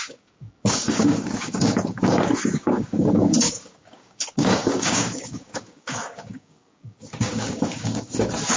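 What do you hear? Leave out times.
Cardboard shipping case being opened and handled, with boxes of trading cards slid and lifted out of it: irregular bursts of cardboard scraping, rustling and knocking.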